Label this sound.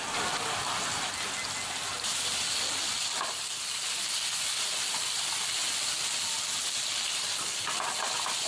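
frying meat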